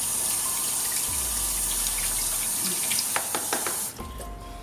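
Kitchen tap running steadily into a sink, then shut off sharply about four seconds in, with a few light clinks just before it stops.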